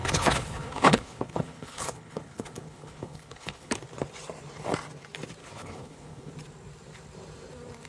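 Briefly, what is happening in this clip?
Honeybees of a queenless nucleus colony buzzing as a low steady hum around a newly introduced caged queen.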